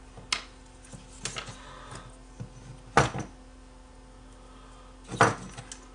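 Knocks and clicks of handling on a workbench as small electrolytic capacitors and a power-supply circuit board are set down and picked up: four or so separate knocks, the loudest about three seconds in and another near five and a half seconds.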